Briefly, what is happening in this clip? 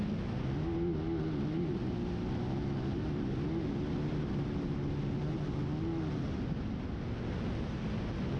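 Off-road racing buggy's engine, heard from on board at racing speed, its pitch rising and falling as the throttle is worked, over a steady rush of wind and track noise.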